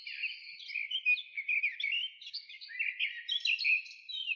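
Small birds chirping and twittering, a quick run of short high notes that overlap and rise and fall.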